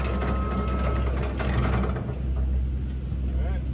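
Genie GS-2032 electric scissor lift driving across pavement, its electric drive giving a thin steady whine that drops out a little over a second in, over a steady low rumble.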